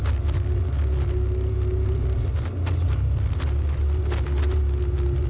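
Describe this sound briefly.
Off-road vehicle's engine running steadily under load while climbing a steep dirt track, a deep rumble with a held mid tone that fades in and out. Scattered sharp knocks and rattles.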